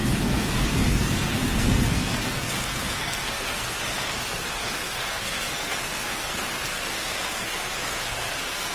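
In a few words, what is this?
thunderstorm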